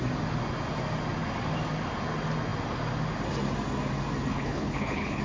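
Railway station concourse ambience: a steady wash of noise with a low, wavering hum beneath it, and a short high tone about five seconds in.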